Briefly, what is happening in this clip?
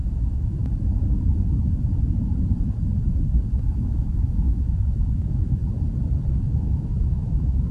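Steady low rumbling noise with no distinct events.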